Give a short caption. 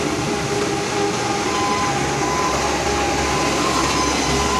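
L&T 1190D single-drum road roller's diesel engine running steadily as the machine rolls slowly over a loose crushed-stone road base. A low rumble carries a steady whine.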